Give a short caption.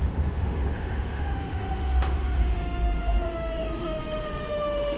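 Newag Impuls electric multiple unit running past at close range: a rumble of wheels and running gear under an electric motor whine of several tones that fall slowly and steadily in pitch as the train slows.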